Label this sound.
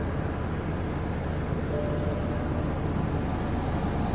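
background noise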